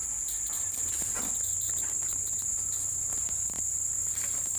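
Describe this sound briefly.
Steady high-pitched insect drone, like crickets, with a few soft knocks and taps scattered through.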